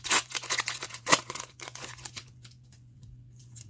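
Foil booster-pack wrapper crinkling and tearing as it is opened by hand and the cards are slid out: a dense run of crackles for the first two seconds or so, thinning to a few faint clicks.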